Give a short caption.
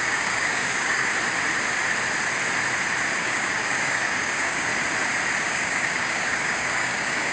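Mountain waterfall cascading down a steep rock face into a rocky stream: a steady, unbroken rush of falling water.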